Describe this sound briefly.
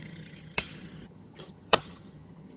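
An axe chopping into a dead, dry tree stump.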